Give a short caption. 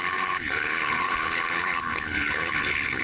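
Two-stroke engine of a grass-track racing kart at full race pace, heard onboard, its revs climbing and dropping over and over as it accelerates and lifts off through the corners.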